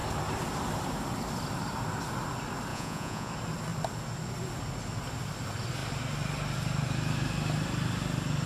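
A motor engine's low, steady hum, getting a little louder about five and a half seconds in, with a thin, steady high tone above it.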